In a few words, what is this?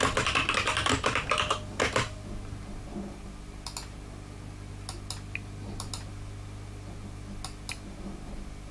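keyboard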